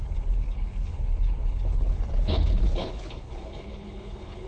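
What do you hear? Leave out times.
Low, steady road and engine rumble of a car heard from inside the cabin by a dashcam.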